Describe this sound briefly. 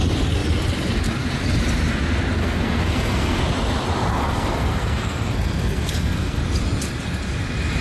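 Road traffic noise.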